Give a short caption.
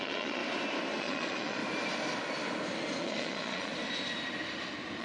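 Boeing 747 freighter's four jet engines at takeoff thrust: a loud, steady roar with a high whine that slowly falls in pitch as the aircraft climbs away.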